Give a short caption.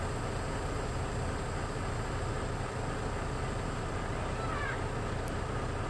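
Steady low diesel engine rumble with a slow, even throb, heard from inside a truck cab standing on a ferry deck.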